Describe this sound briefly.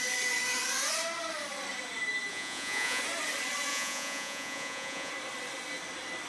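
Walkera QR Ladybird micro quadcopter's four small motors and propellers whirring steadily in flight, a thin buzzing whine.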